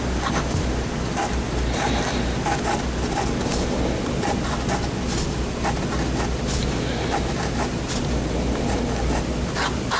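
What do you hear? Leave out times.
Staedtler 0.3 mm pigment liner scratching across sketchbook paper. Light, scattered short strokes come first.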